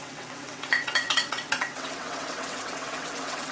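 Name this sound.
cookware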